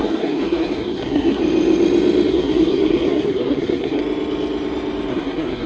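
Scale RC Mercedes-Benz Actros truck's simulated diesel engine sound, running steadily and then stepping up in pitch about half a second in, loudest around one and a half seconds in as the truck drives past under load.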